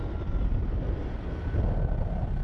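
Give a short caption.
Diesel engine of a Ford L-series semi tractor running close by at low speed: a loud, steady, deep rumble.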